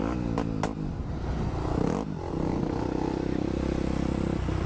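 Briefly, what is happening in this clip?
Honda XR 250 Tornado's single-cylinder four-stroke engine running under throttle as the dirt bike rides along a dirt track, heard from on board.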